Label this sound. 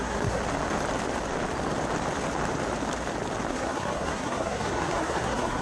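rain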